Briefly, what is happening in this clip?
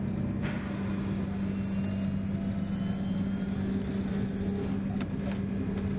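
Trolleybus on the move: a steady electric hum and a motor whine that rises and falls in pitch with speed, over road and tyre noise.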